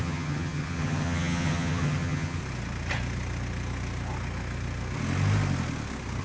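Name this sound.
car engine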